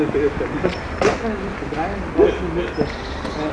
Planufer, Berlin, Deutschland - Soundwalk Planufer
Soundwalk: Along Planufer until Grimmstrasse
Friday afternoon, sunny (0° - 3° degree)
Entlang der Planufer bis Grimmstrasse
Freitag Nachmittag, sonnig (0° - 3° Grad)
Recorder / Aufnahmegerät: Zoom H2n
Mikrophones: Soundman OKM II Klassik solo